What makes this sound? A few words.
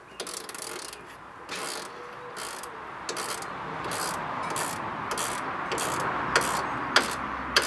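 ratchet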